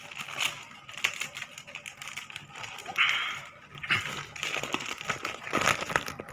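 Thin clear plastic bag crinkling and rustling as it is handled and pulled open, in a run of sharp crackles.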